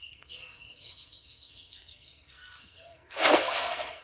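Birds chirping faintly, then about three seconds in a short, loud rushing splash as a weighted cast net is thrown and hits the pond's surface.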